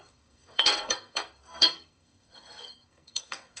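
Short pieces of square steel tubing clinking and knocking against the metal mill table and angle plate as they are set down and picked up: about five sharp metallic knocks with brief ringing in the first two seconds, then a faint scrape and a few lighter clicks.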